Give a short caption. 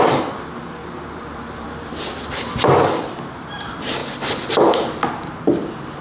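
Chef's knife slicing an eggplant into rounds on a plastic cutting board.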